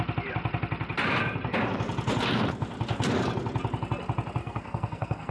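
Homemade hauler's 110cc Honda Revo Absolute motorcycle engine idling with an even, rapid putter, while oil palm fruit bunches are thrown into its steel cargo bed, landing with several loud thuds and rattles between about one and three seconds in.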